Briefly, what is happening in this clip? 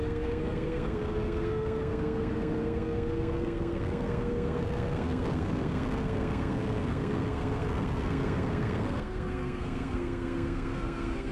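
Inline-four superbike engine heard from the rider's seat, pulling up through the gears: its note climbs and drops back at each of several upshifts.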